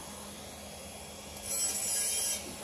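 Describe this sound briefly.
Makita DGA404 18V cordless 100 mm angle grinder grinding steel bars.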